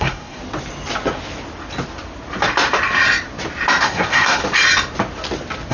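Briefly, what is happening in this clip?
Metal hand tools clinking and clattering as they are rummaged through.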